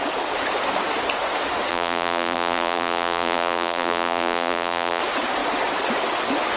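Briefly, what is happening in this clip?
Shallow river running over stones: a steady rushing of water.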